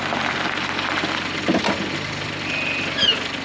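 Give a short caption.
Honda HR-V rolling slowly over gravel, its tyres crunching and popping small stones, with the engine running quietly underneath.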